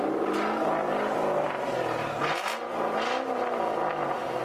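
A car engine being revved, its pitch rising and falling.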